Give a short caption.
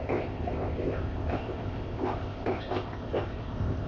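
Passenger train wheels clattering over rail joints and yard pointwork as the train pulls out, in irregular clusters of clacks over a steady low rumble.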